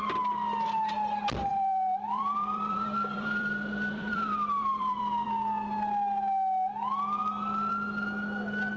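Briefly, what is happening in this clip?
Police siren in wail mode: one tone that climbs quickly.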